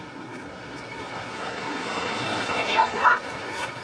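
Ocean surf washing in among boulders: a rush of water that swells over about two seconds and then falls away. A brief voice sound comes near the end.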